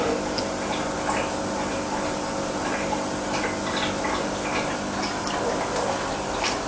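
Aquarium pump humming steadily, with small irregular ticks and drips of moving water over it.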